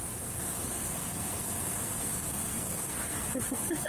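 Steady outdoor background rush with no clear source. Near the end come a few short vocal sounds from a person.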